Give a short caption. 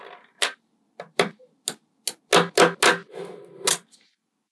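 Small magnetic balls clicking and clattering as they are snapped together and pulled apart by hand.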